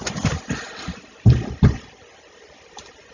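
Knocks and clicks from a computer mouse being handled and clicked on a desk: a quick cluster of small knocks, two louder thumps about one and a half seconds in, then two faint clicks near the end.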